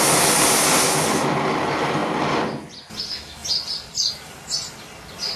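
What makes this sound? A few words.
firework fountain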